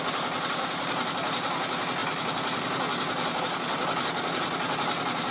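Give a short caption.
Dong Feng single-cylinder diesel engine running steadily with a fast, even chugging while it belt-drives a rice-puffing extruder under load, pushing out a continuous stick of puffed rice.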